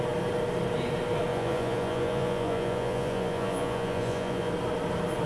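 Steady machine hum with a constant mid-pitched tone, even in level throughout, with faint voices in the background.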